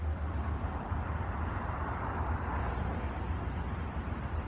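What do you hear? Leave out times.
Steady outdoor road-traffic noise, a low rumbling hum of vehicles.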